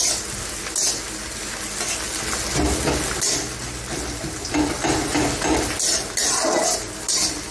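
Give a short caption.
Sliced onions sizzling in hot oil in a metal kadai over a high flame, browning. A spatula scrapes and clinks against the pan many times at irregular intervals as they are stirred.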